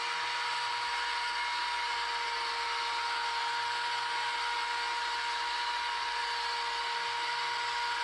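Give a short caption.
Vacuum cleaner switched on.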